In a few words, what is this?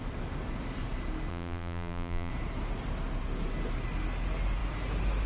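tram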